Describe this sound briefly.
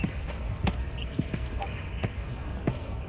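Light footsteps on concrete.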